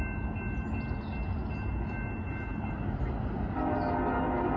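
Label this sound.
freight train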